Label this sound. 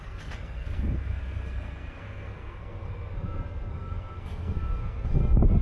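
backup alarm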